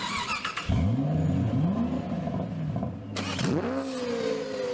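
Racing car engine revving. From about a second in its pitch rises and falls several times as it climbs through the gears. Then, after a sharp burst, it sweeps up once more and slowly falls away.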